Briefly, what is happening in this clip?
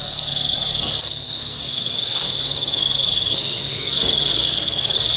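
A night chorus of crickets and other insects, a steady high pulsing trill all the way through.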